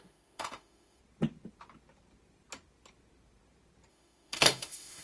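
Otari MX-5050 reel-to-reel tape recorder's front-panel switches and transport buttons clicking, about five light clicks spread over the first three seconds. A louder clunk comes near the end as the record and play buttons engage the tape transport.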